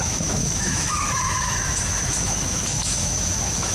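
Steady high-pitched drone of forest insects, with a faint drawn-out wavering call about a second in and a few soft clicks.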